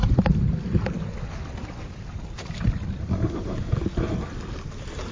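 Wind buffeting the microphone while water rushes and splashes along the hull of a Hobie Mirage Adventure Island sailing kayak under way, with a few short knocks and splashes.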